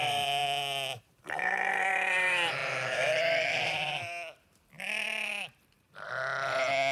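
Sheep bleating: about four calls in a row. The second call is the longest, wavering in pitch, and the others are shorter and drop off at the end.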